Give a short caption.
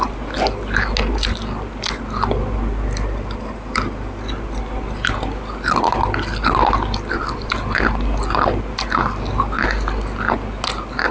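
Close-miked crunching and chewing of a broken baked-clay kulhad cup coated in wet mud paste: crisp crackles and clicks throughout.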